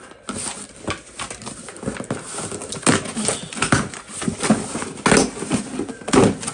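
Cardboard parcel being opened by hand: packaging rustling and tearing, with several sharp knocks, the loudest about two and a half, five and six seconds in.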